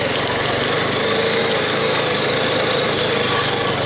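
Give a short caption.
ATV (quad) engine running steadily while the machine is ridden along.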